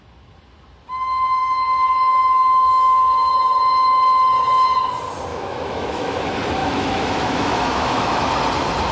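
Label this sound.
freight train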